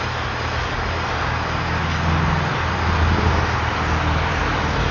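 Small hand torch burning steadily, its flame played over the pine bedside boards to char the wood, giving a continuous hiss over a low rumble that swells about two seconds in.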